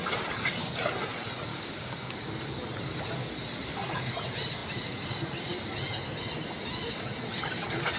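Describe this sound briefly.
Water splashing and sloshing as macaques wade and scramble in shallow water at a stone edge.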